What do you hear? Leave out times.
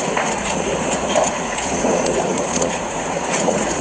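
Steady rushing noise with scattered faint clicks and rustles, picked up by a police officer's body-worn camera while he walks.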